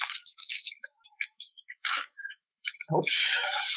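A Magic: The Gathering booster pack's foil wrapper crinkling and crackling as it is torn open by hand: dense crackling at first, then scattered small clicks, and more crinkling near the end.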